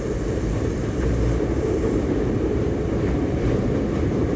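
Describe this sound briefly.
Osaka Metro 22 series subway train running, heard from inside the car.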